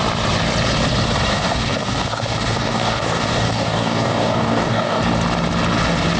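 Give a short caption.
Mil Mi-8-type transport helicopter hovering low to land, its rotor beating steadily under a turbine whine.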